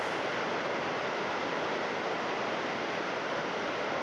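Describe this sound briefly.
Heavy summer rain pouring down steadily onto market awnings and wet pavement, with runoff streaming off the edge of an awning.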